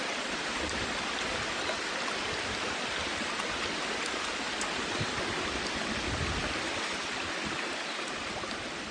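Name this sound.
stream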